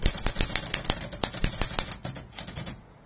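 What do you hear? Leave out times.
1956 Olivetti Lettera 22 manual portable typewriter being typed on: rapid, uneven runs of sharp key strikes, broken by a few short pauses.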